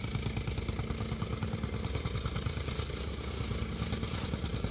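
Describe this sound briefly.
Two petrol tamping rammers (jumping-jack compactors) running together, their small engines buzzing as the feet pound the soil in rapid steady blows. They are compacting backfill.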